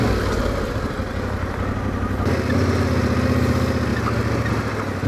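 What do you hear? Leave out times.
Yamaha Ténéré 700's parallel-twin engine running under way on a gravel track, the throttle opening and easing off in repeated surges.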